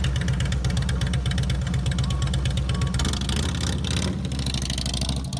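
Harley-Davidson touring motorcycle's V-twin engine idling with a fast, pulsing beat, then revving louder a little past halfway as the bike pulls away.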